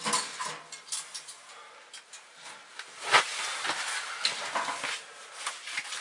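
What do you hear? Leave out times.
Dry birch bark and kindling being handled and shredded at a wood stove.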